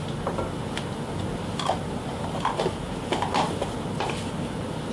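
Light clicks and taps of kitchen items being handled: a measuring spoon and the plastic lid being screwed back onto a honey jar. About eight scattered ticks, the loudest about three and a half seconds in.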